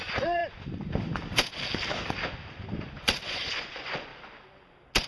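Three rifle shots, spaced about a second and three quarters apart, each trailing off in an echo.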